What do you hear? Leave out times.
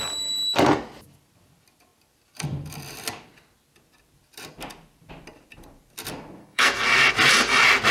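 Fine-toothed hand saw cutting a slot into a small wooden block.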